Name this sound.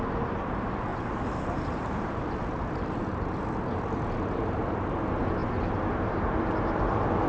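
road traffic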